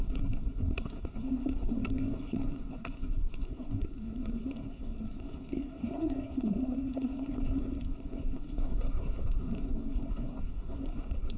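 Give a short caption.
Muffled underwater water noise picked up by a submerged camera.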